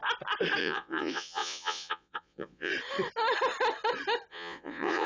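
People laughing hard in rapid, breathy, wheezing bursts, with a brief break about two seconds in before the laughter starts again.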